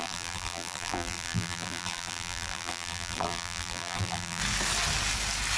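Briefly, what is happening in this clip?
Wooden spatula stirring and turning rice in a hot wok, over a steady high sizzle of frying, with irregular sharp knocks and scrapes of the spatula against the pan.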